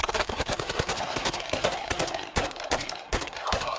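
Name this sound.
gunfire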